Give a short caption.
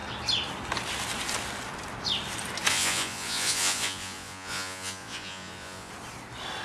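Birds chirping in short, scattered calls.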